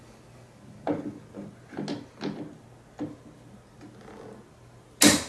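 Locking pliers (vise grips) being clamped onto a door hinge pin's bottom cap. A few light metal clicks and knocks come as the jaws are set against the hinge, then a sharp snap near the end as the handles lock shut.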